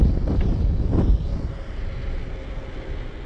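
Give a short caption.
Wind buffeting the microphone of a bicycle-mounted camera.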